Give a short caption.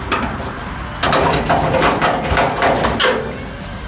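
Sheet-metal clanks, taps and scraping from the rusty front panel and base of a vintage kerosene heater being worked back into place, with a screwdriver at the base.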